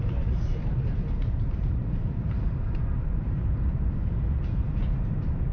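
Steady low rumble of a moving passenger train heard from inside the carriage, with a few faint clicks along the way.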